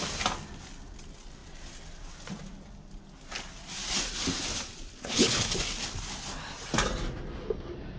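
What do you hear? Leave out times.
Rustling and crinkling of paper, plastic bags and cardboard being pushed aside and lifted by hand while digging through dumpster trash, in several bursts.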